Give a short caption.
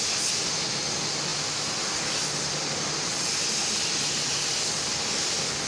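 Car-wash bay equipment running: a steady rushing hiss over a low, even machine hum.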